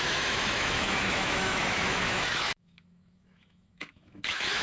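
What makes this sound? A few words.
power tool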